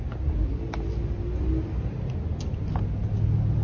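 Street traffic: the low rumble of a car engine running close by, growing a little stronger near the end, with a few light clicks.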